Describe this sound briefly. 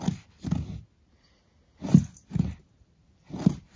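Fabric cat tunnel rustling as a cat moves inside it.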